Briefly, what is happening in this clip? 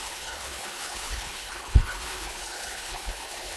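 Pole hedge trimmer running steadily while cutting a tall conifer hedge, a continuous whirring hiss.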